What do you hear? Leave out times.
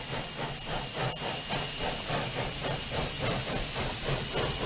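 1896 Cooke 4-6-0 steam locomotive GVRR 2248 working toward the listener.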